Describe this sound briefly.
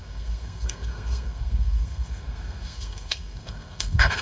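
Handling noise close to the microphone.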